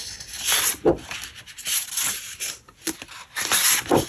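Sheets of patterned scrapbook paper being handled and turned over, giving several short, soft rustles and slides of paper.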